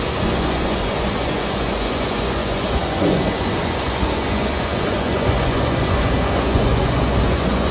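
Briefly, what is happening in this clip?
High-velocity dog dryer blowing a steady rush of air from its hose nozzle.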